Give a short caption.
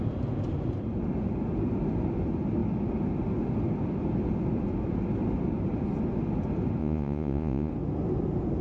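Steady cabin drone of a Boeing 737 MAX 9 in flight, heard from a window seat: airflow over the fuselage mixed with engine noise, during the descent. The noise changes tone slightly a few times.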